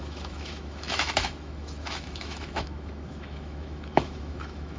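Folded fabric being handled: a burst of rustling about a second in as a dress piece is pulled from a stack, a few light clicks, and one sharp tap a little after four seconds, over a steady low hum.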